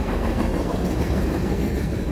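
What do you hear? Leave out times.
Freight train cars (tank cars, covered hoppers and gondolas) rolling past at close range: a loud, steady rumble and clatter of steel wheels on rail, with faint wavering wheel squeal over the top.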